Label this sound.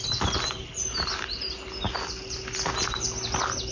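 footsteps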